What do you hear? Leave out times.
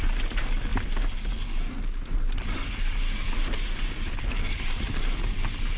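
Enduro mountain bike ridden fast down a rough dirt forest trail: steady wind rush on the rider-mounted camera's microphone and tyre rumble, with the chain and bike rattling and clicking over bumps.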